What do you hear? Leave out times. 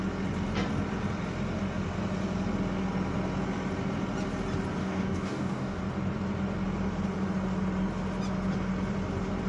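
Diesel engine of a Mecalac machine running steadily, heard from inside its cab as it moves slowly.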